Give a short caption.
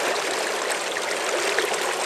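Shallow, fast-flowing river running over a stony bed: a steady rush of water.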